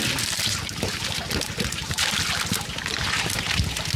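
Wet rustling with irregular small clicks and crackles as hands sort through a cast net full of mud and water-hyacinth weeds to pick out fish.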